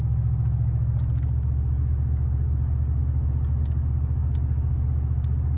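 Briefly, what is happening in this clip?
Big-block V8 of a GMT400 K2500 Suburban at a steady highway cruise, a constant low drone with road rumble heard from inside the cab.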